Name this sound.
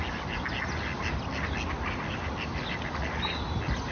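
duck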